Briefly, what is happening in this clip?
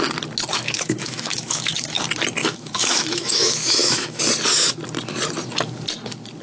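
Close-up chewing of a piece of boneless fried chicken coated in rose sauce.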